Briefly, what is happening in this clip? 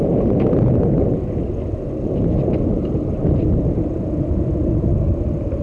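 Wind buffeting the camera microphone on an open boat.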